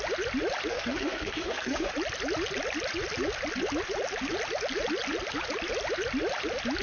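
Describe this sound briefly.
Aquarium water bubbling: a steady, dense stream of small bubbles, each a short rising blip, over a constant watery hiss.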